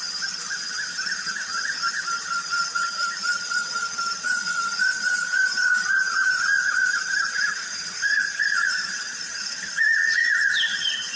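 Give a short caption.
Birds chirping and whistling.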